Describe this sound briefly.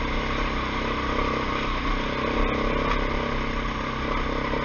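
Dirt bike engine running steadily while the bike rides along a rough trail, its engine speed rising and falling slightly.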